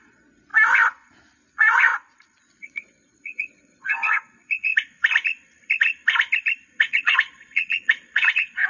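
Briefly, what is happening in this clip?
Recorded quail calls played on repeat through a battery-powered horn loudspeaker used as a hunter's quail caller: short, sharp calls in quick repeating groups.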